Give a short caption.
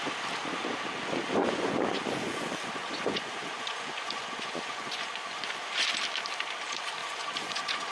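Pair of Finnish Dv15 and Dv16 diesel-hydraulic locomotives running through a rail yard, their engines heard steadily over scattered clanks and knocks of wheels on the track.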